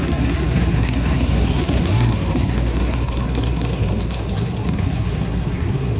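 Engine of a modified Holden VL Commodore rumbling at low revs as the car rolls slowly past.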